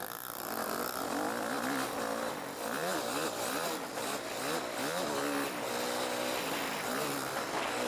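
Yamaha motocross bike's engine heard from on board while racing. The revs climb and drop again and again as the throttle is opened and closed.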